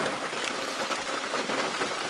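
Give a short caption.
Heavy rain falling on shallow open water, a steady even hiss of drops hitting the surface.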